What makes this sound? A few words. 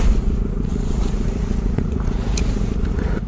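fishing reel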